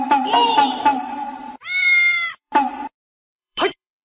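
Domestic cat meowing: one long, loud meow about two seconds in, quickly followed by a shorter one. Before it, a fainter sound with steady pitches and a quick pulse fades out.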